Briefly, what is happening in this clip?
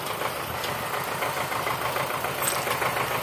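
Wheeled tractor's diesel engine running, its note swelling and easing as it drives and works the front loader.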